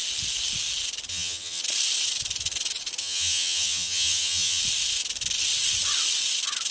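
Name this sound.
rattlesnake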